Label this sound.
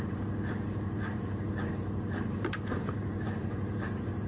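washing machine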